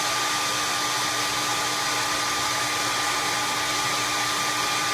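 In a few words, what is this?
hair dryer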